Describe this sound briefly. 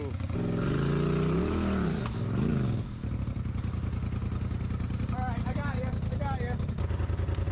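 Polaris RZR turbo side-by-side engine revving up and down in repeated short surges as it crawls over boulders.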